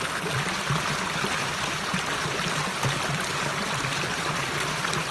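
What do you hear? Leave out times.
Stream water flowing over stones, steady and fairly quiet.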